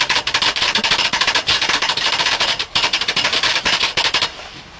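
Public payphone keypad buttons pressed in a rapid, dense clatter of clicks, stopping about four and a half seconds in.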